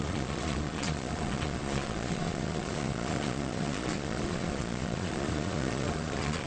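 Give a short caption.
Cabin noise aboard a Scania K280UB bus under way: its 9.3-litre five-cylinder Scania DC9 diesel and ZF Ecomat automatic gearbox running steadily, with a steady high whine over the engine and road rumble.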